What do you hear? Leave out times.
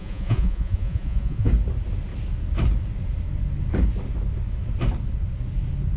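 Train driver's cab in motion.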